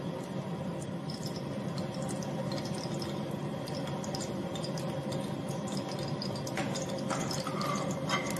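Steady low hiss and hum from a gas burner heating oil in an aluminium pan, with a few faint light ticks in the second half.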